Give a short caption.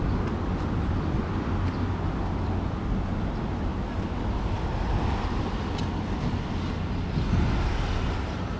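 Steady road traffic rumble with wind buffeting the microphone.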